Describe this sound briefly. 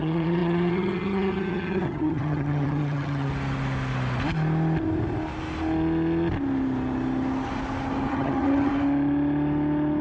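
Ferrari California 30's front-mounted 4.3-litre V8 driving on the road. Its note climbs steadily as the car accelerates and drops sharply at each gear change, several times over.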